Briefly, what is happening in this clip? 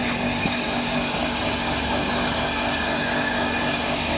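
Water running from a garden hose into a muddy puddle, over a steady mechanical hum.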